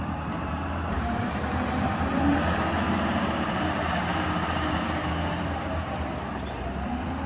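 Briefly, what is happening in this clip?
Caterpillar 950F wheel loader's diesel engine running under load, its revs rising and falling as it works.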